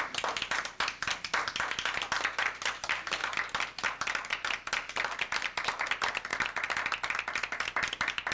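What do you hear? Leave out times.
A group of people clapping their hands as a performed piece.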